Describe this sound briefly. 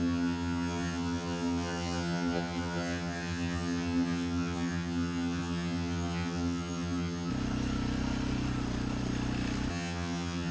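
Suzuki ATV engine running steadily as the quad rides along a dirt trail.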